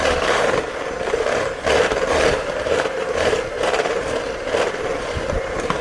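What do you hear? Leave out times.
Five-speed electric hand mixer running at a higher speed in thick cake batter, its motor humming steadily. The beaters scrape and rattle against the stainless steel bowl over and over.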